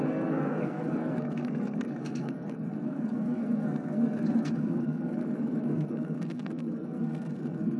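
2016 Cadillac CTS-V's supercharged 6.2-litre V8 at track speed. The engine note falls as the car lifts off from full throttle at about 100 mph and changes down for a corner, then builds again under full throttle near the end. A heavy steady rumble and scattered clicks run under it throughout, from a loose camera mount.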